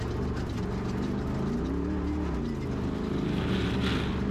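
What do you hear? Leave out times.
Off-road trophy truck's engine revving up and down over and over as it is driven hard around a grass field.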